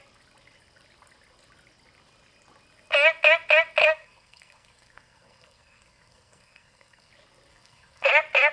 Frogs chirping, at the Hostel
Zoom H2n MS+XY